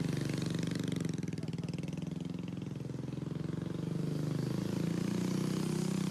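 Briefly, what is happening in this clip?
DTV Shredder's 250 cc engine running under throttle as the tracked machine is ridden on ice.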